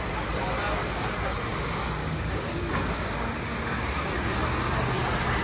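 Steady city street noise: a low traffic rumble with faint voices in it.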